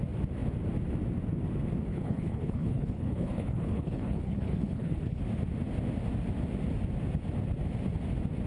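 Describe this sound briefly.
Steady wind rush on the microphone over a Suzuki DR800 motorcycle's single-cylinder engine, running at an even cruising speed on the road.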